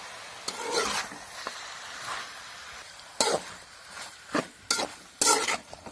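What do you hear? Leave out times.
A flat metal spatula scrapes and stirs chicken pieces, tomato and onion around a metal kadai in irregular strokes, over a low sizzle of the frying.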